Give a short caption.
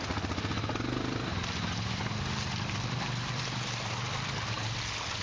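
ATV engine running at steady revs as the quad churns through a deep, water-filled mud pit.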